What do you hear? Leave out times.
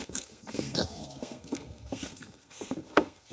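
Footsteps of people walking, with irregular knocks and rustles.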